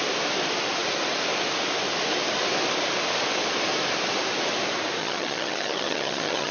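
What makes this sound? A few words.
waterfall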